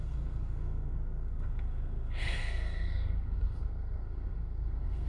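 Low, steady rumble of a car moving off slowly, heard from inside the cabin, with a short breathy hiss about two and a half seconds in.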